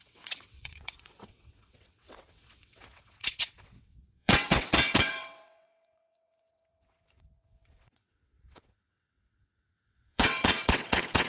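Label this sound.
pistol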